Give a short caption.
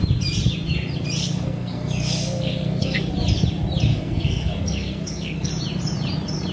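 Sooty-headed bulbuls (kutilang) calling: a dense, continuous chatter of rapid high chirps, with a few short lower whistled notes scattered through.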